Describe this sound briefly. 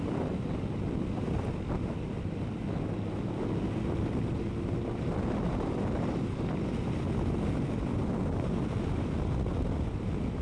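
Wind buffeting the microphone of a camera on a moving motorcycle, a steady low rush, with the Kawasaki ZZR1200's inline-four engine and tyre noise underneath, its pitch drifting slowly up and down.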